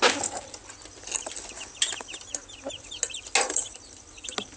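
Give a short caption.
Ducklings peeping faintly with short, high calls scattered throughout, broken by a few louder, short bursts of noise.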